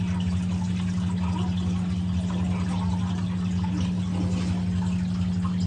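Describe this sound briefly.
Steady trickling water over a low, steady hum, with no distinct events.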